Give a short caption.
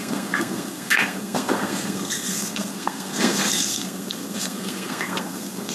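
A baby chewing and mouthing a piece of food with its fingers in its mouth: faint, scattered wet mouth clicks and smacks.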